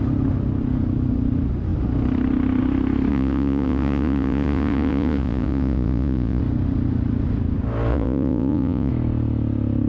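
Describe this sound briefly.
Honda ATV engine running while being ridden on a trail, its pitch rising and falling as the throttle changes.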